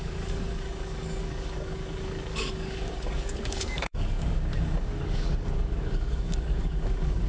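A motor vehicle's engine running steadily, a low rumble with a steady hum; the sound cuts out for an instant about four seconds in.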